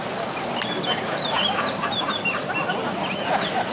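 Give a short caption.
Birds chirping and chattering faintly in quick, short calls.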